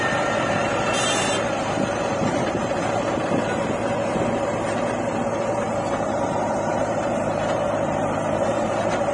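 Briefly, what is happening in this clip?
Diesel engines of a JCB 3DX backhoe loader and a John Deere 5310 tractor running steadily together while the backhoe loads soil into the tractor's trailer, with a few faint brief clicks.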